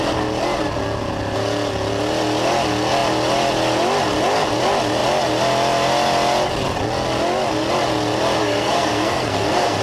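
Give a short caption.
Dirt late model racecar's GM 602 crate small-block V8 at racing speed, heard from inside the cockpit.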